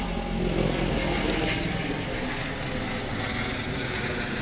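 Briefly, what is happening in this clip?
Engine noise of a passing vehicle.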